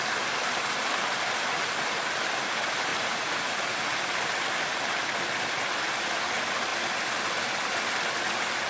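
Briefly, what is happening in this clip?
Waterfall and cascading mountain stream in spate, running high after heavy rain: a loud, steady rush of falling and tumbling water.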